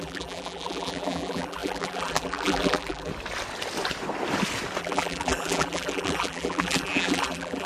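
River water rushing and splashing, with irregular splashes scattered throughout.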